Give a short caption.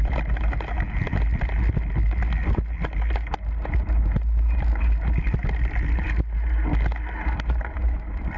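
Loud, steady rumble of wind and ride noise on a mountain bike's camera microphone as the bike runs over rough, wet trail, with small knocks from the bumps.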